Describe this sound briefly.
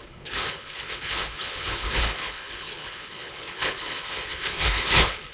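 Hand-tool work at a toilet flange on a tiled floor.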